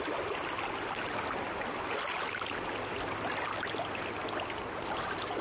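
Shallow river water lapping and trickling over a pebble shore: a steady wash dotted with small ticks and trickles, a little louder about one and a half seconds in.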